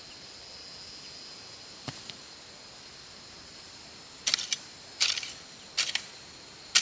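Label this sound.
knocks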